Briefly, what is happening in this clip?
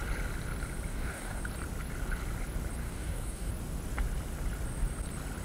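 Steady water ambience around a stand-up paddleboard on a calm lake: water moving against the board and paddles, with a few light knocks.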